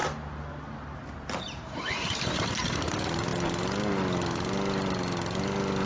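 Small lawn mower engine being pull-started: two quick cord pulls, then the engine catches about one and a half seconds in, revs up, and runs steadily with a fast even beat.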